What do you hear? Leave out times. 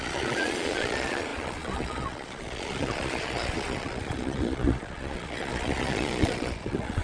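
Small Baltic Sea waves breaking and washing up onto a sandy beach, rising and falling in gentle surges, with wind buffeting the microphone.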